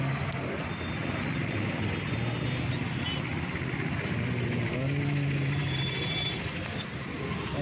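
Steady outdoor rush of road traffic, with a man's voice coming in a few times to hold long sung or chanted notes.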